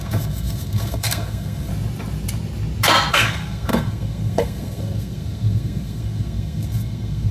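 Soldering iron set down into its metal holder, a pair of sharp clicks about three seconds in, with a few lighter taps and clicks around it, over a steady low hum.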